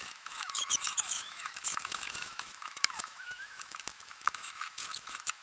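Damp cloth wiping over a vinyl door panel: faint, irregular rubbing with small squeaks. Scattered light clicks and knocks come from things being handled and set down on the bench.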